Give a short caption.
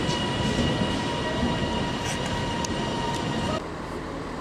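A passenger train running past close along the platform, with a steady high whine and a low rumble. Its wheels click over rail joints.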